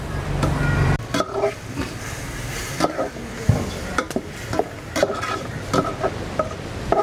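Marinated beef frying in coconut oil in a metal pot, with a steady sizzle. A slotted metal spatula scrapes and clacks irregularly against the pot as the meat is stirred. A low rumble underneath cuts off about a second in.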